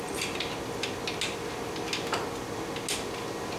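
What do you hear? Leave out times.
A small electric motor runs steadily with a constant hum. Now and then sharp metallic clicks and clinks of hand tools sound over it.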